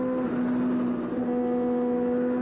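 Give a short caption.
Suzuki GSX-R1000 inline-four engine running at steady high revs, its pitch holding with small shifts.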